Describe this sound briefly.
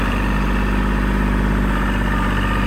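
Kubota L2501 compact tractor's three-cylinder diesel engine running steadily as the tractor grades dirt with its front loader.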